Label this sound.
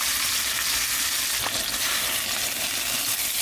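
frying steak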